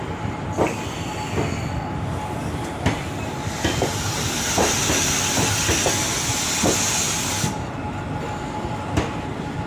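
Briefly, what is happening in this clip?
Passenger coaches of the departing Gujarat Queen express rolling past, the wheels clicking irregularly over rail joints over a steady rumble.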